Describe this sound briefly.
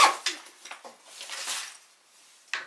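A string of household handling sounds.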